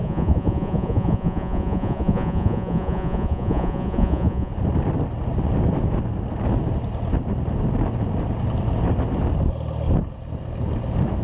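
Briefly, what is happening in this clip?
Case 730 tractor's four-cylinder engine running at a steady idle, heard close up from the tractor itself.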